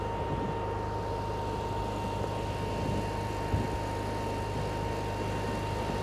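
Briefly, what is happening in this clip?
An engine running steadily at one unchanging pitch.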